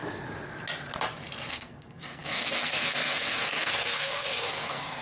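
A few plastic clicks as the toy train is set on the track, then about two and a half seconds in a battery-powered Power Trains toy bullet train starts running at low speed, its small motor and wheels on the plastic track giving a steady whir.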